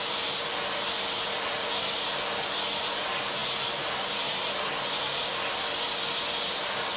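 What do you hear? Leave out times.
Vacuum cleaner running steadily, its hose nozzle held over a duck's feathers: a constant rushing hiss over a steady hum.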